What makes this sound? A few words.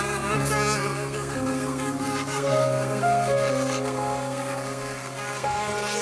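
fly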